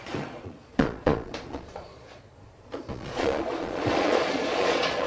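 A plastic tower UPS being handled and set into an equipment rack: a few sharp knocks about a second in, then a longer scraping and rubbing as it is slid into place.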